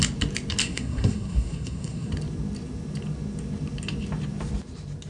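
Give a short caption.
Small metal clicks and taps of Colt 1911 pistol parts being handled as a tight barrel bushing is worked down over the barrel.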